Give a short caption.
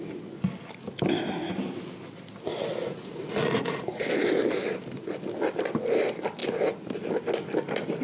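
A person chewing and biting food close to the microphone.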